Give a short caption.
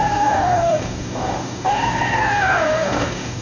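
Nine-day-old puppies crying: many short, high, mewing whines that rise and fall, one after another.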